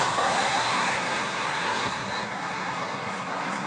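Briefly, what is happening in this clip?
Harbour ambience.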